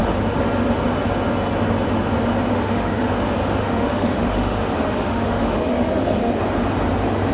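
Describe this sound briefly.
Steady flight-deck noise of an airliner descending on approach: engine drone with a constant low hum under rushing airflow, heard inside the cockpit.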